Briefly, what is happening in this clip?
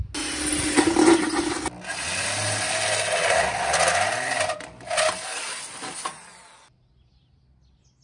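Drill-driven hole saw cutting through the thin stainless steel wall of a food-container pan.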